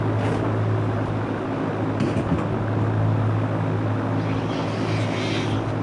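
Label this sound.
adhesive tape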